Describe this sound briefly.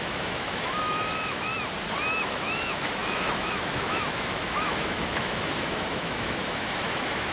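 Sea surf washing steadily against the rocks.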